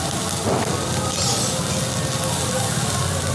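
Spice-coated whole fish sizzling on a wire grill over glowing charcoal, with a few sharp crackles, the loudest just after the start.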